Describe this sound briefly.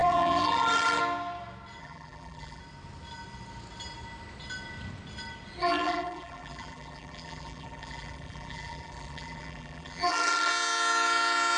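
Diesel locomotive's air horn blowing for a grade crossing.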